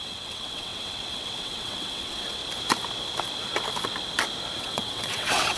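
A steady, high-pitched insect drone from the surrounding woods, with a few light clicks and taps from gear being handled at the bench.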